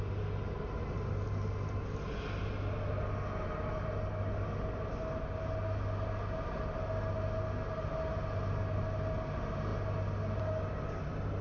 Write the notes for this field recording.
Station ambience, train approaching with amazing bass sounds, traveling one stop, Tascam RD-2d, internal mics.